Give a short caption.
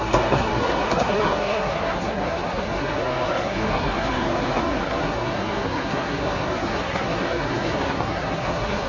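Electric tram running along its rails, heard from the driver's cab: steady rolling and motor noise.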